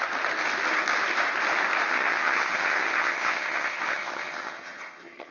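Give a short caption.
Audience applauding a speaker's introduction.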